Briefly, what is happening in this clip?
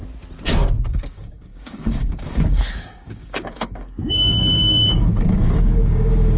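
Knocks and clatter of someone climbing into a skid steer's cab.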